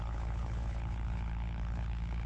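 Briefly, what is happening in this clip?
Cessna 150's four-cylinder Continental O-200 engine and propeller running steadily at run-up power.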